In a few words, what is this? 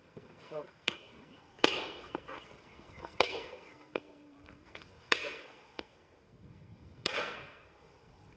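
coconut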